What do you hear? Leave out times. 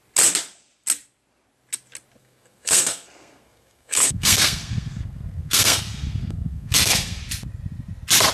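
Sig Sauer MPX .177 semi-automatic pellet rifle, running on high-pressure air, firing a long string of shots.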